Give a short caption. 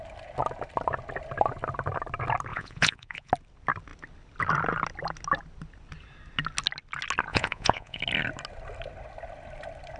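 Underwater sound picked up by a camera in its housing: muffled gurgling and bubbling water over a steady hum.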